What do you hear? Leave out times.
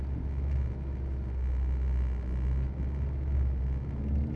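Dodge Raider's engine heard from inside the cab, running at low speed and revving up and down several times.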